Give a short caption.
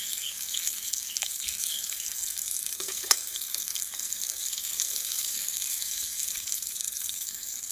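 Pea patties shallow-frying in hot oil in an aluminium pan, a steady sizzle, with a few sharp clicks scattered through it.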